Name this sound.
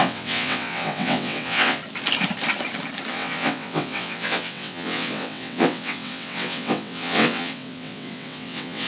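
wrapping paper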